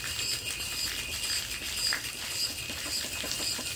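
Worthington boiler feed steam pump running on steam, with a steady beat of about two strokes a second. Its discharge jet splashes onto the pavement, pumping strongly under a lot of pressure.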